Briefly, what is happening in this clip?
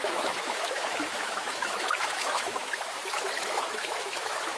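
Shallow river flowing fast over stones, a steady babbling rush of water with small splashing swells.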